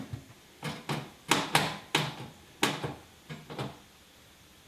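About eight sharp knocks and clunks over three seconds, then a quiet second: tools and hardware knocking against a boat's center console as a power converter unit is fastened in place.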